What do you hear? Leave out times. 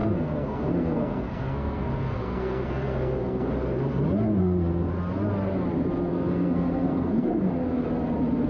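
Kawasaki 550 stand-up jet ski's two-stroke engine running under throttle, its note rising and falling again and again as the ski skims and turns, with water spray rushing along the hull.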